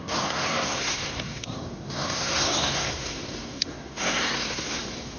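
Lit firecracker fuse of a Cialfir Trueno 4 Loki petard hissing and spitting sparks as it burns down. The rasping hiss is loudest over the first four seconds and fainter near the end.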